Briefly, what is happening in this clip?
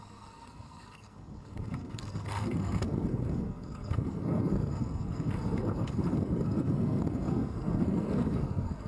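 Wind buffeting the microphone of a handlebar-mounted GoPro Hero 2 on a moving bicycle, mixed with tyre and road noise.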